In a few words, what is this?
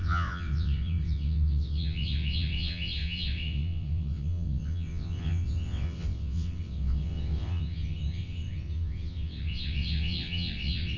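bird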